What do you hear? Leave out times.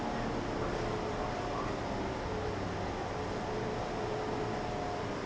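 Cabin noise of a city transit bus under way, heard from a passenger seat: a steady drone of engine and road noise, with a few faint steady tones wavering in and out.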